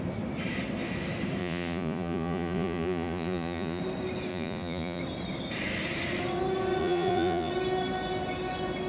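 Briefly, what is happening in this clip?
ICE T electric tilting multiple unit pulling into the station and slowing to a stop, its running noise growing louder as it comes closer.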